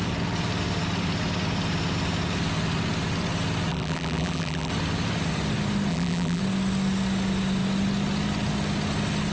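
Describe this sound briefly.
Two-seat Spitfire's Rolls-Royce Merlin V12 engine running steadily in flight, heard from inside the cockpit with a constant rush of air.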